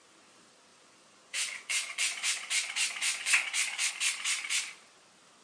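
Fine-mist pump bottle of Too Faced Hangover 3-in-1 setting spray pumped over and over, a dozen or so short hisses at about four a second, starting about one and a half seconds in.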